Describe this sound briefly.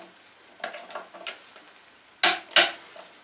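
Click-type torque wrench tightening a motorcycle's front brake caliper bolts.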